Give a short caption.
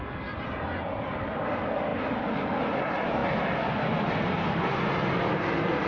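JF-17 Thunder fighter jet's turbofan engine roaring overhead, growing steadily louder as the jet climbs over the crowd.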